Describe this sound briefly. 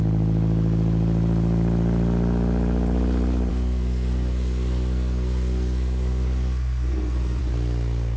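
Mazda MX-5's four-cylinder engine through an unbaffled aftermarket exhaust, heard close to the tailpipe while driving, a loud steady exhaust note at mostly even revs.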